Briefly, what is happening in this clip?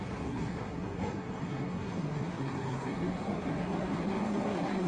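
Former Invercargill electric tram car running along street rails.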